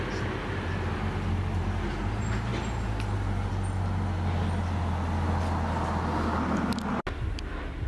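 A motor vehicle engine running close by, a loud, steady low rumble. It breaks off abruptly about seven seconds in, leaving a quieter background.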